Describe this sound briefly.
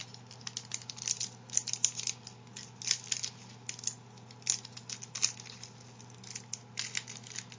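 Crinkling and tearing at a foil Magic: The Gathering booster pack wrapper, a long irregular run of sharp crackles as the tough pack resists being torn open by hand.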